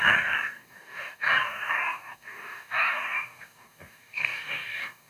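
Dog breathing noisily while being petted: four wheezy breaths, evenly spaced about a second and a half apart.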